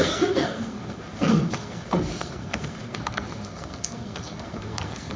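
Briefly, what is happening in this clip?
Laptop keyboard typing: a scatter of soft key clicks.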